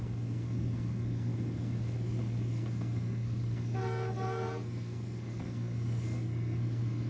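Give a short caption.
Diesel locomotive running steadily at speed, its engine a constant low drone.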